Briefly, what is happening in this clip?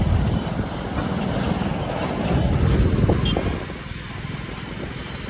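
Highway traffic of heavy trucks.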